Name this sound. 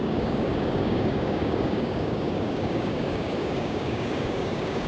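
river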